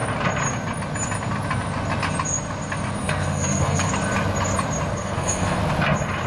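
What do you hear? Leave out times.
Heavy diesel earthmoving machines, a tracked Komatsu excavator and a crawler dozer, running and working, with a steady low engine drone and scattered clanks of steel on steel. A thin high whine wavers up and down in pitch above it.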